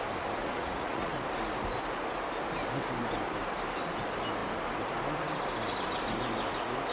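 Steady rush of flowing river water, with small birds chirping over it.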